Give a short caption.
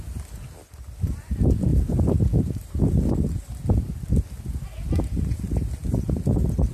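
Horse cantering in a sand arena, its hoofbeats coming in uneven low thuds that rise and fall.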